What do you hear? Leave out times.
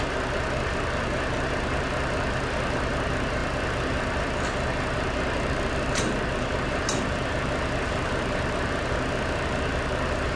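Semi truck's diesel engine idling steadily.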